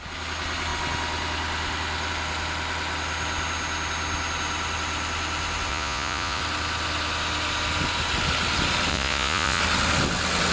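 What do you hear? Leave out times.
Ford F-450 dump truck engine idling steadily.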